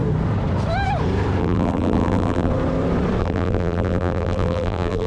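Off-road vehicle engines running steadily, several pitches shifting against each other, with wind on the microphone. A short rising-and-falling tone cuts through about a second in.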